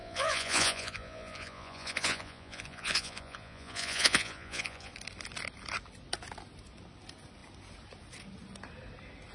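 A macaque tearing open and handling a crinkly plastic snack wrapper, in a series of short, sharp crackling rustles, the loudest about four seconds in.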